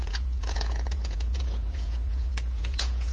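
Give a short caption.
Small scissors snipping through cardstock in short, faint cuts.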